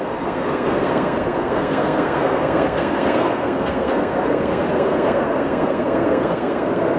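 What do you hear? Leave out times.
Train running on the rails, heard from a carriage window: a steady rumble and wheel clatter.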